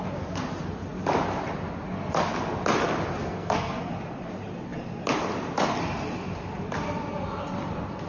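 Beach tennis paddles striking the ball in a rally: a string of about eight sharp pops, roughly half a second to a second apart, the loudest about two seconds in, each echoing briefly in a large indoor hall.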